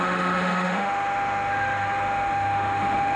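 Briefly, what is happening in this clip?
Onboard sound of the HobbyZone Super Cub's electric motor and propeller: a steady high whine at high throttle.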